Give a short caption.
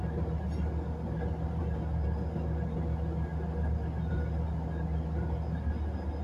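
Batara Kresna railbus running along the street, heard from inside the car: the diesel engine's steady low hum over the rumble of the running gear.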